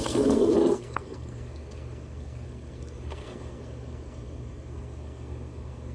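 Kitchen tap water running onto papaya pieces in a colander in the sink, stopping sharply a little over half a second in. Right after, a short ringing clink, then only a low steady hum with a few faint light taps.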